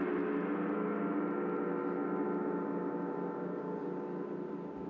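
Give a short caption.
A gong's long ringing tone, its overtones wavering, slowly fading away.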